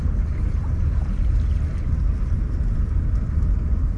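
Wind buffeting the microphone: a steady low rumble that keeps wavering in level.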